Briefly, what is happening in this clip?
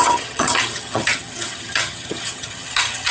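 Wooden spatula stir-frying chicken, rice noodles and bok choy in a hot wok: a steady sizzle.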